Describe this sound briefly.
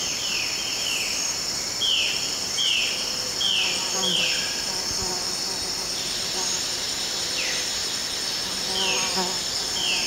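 Tropical forest insect chorus, a steady high-pitched drone.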